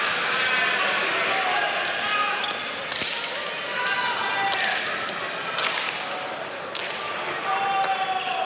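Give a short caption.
Hand-pelota rally.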